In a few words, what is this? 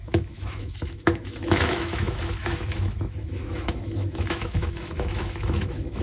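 gym chalk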